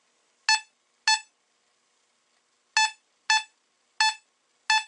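Fisher F44 metal detector giving six short beeps at one steady pitch as a silver Mercury dime is passed over its coil, each beep the detector's signal of a high-conductivity target, which it reads as 69 in the dime range.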